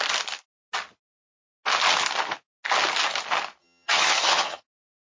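Clear plastic vacuum storage bag crinkling in about five short bursts as a filament spool is slid into it and the bag is handled.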